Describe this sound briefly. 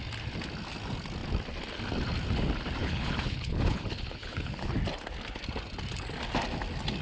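Mountain bike riding fast down a dirt woodland trail, with wind rushing over the microphone and the tyres rolling over dirt and roots. Frequent short clicks and knocks come from the bike as it crosses bumps.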